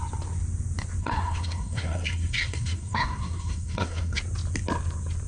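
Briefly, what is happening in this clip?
Pickleball rally.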